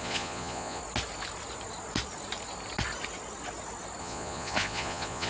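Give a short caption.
Steady high-pitched drone of insects such as crickets, with about fifteen sharp knocks or chopping strikes at irregular intervals.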